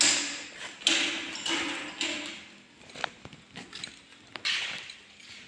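Electric drum-type drain-cleaning machine running in short bursts, its motor and spinning cable starting and stopping: one burst about a second long, a longer one of about a second and a half, and a brief one near the end.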